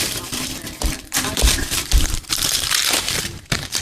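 Trading cards and their foil pack wrappers being handled: irregular crinkling and rustling, with cards sliding against each other.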